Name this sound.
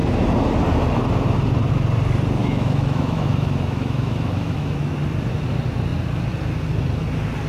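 vehicle engine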